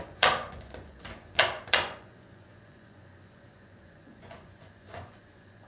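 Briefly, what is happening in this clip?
Kitchen knife chopping on a plastic cutting board.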